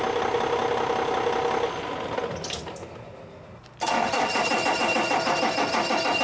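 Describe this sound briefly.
Cummins ISX15 inline-six diesel engine starting and running at idle.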